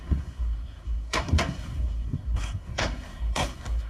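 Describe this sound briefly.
A wrecked Ford Ka's metal body being struck again and again with long poles: about seven loud, ringing bangs at uneven intervals.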